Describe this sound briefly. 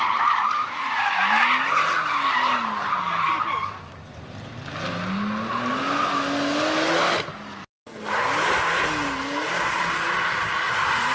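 Porsche 911 Turbo S twin-turbo flat-six revving up and down while drifting, with tyres squealing and skidding on pavement.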